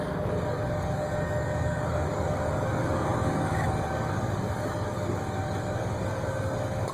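Steady low mechanical hum with a faint high tone running under it, and one sharp click about seven seconds in.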